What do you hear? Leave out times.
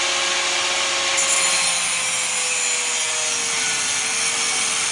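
Angle grinder with a cut-off wheel cutting through a steel tube: a steady motor whine over a harsh grinding hiss, the pitch sagging and recovering as the wheel bites.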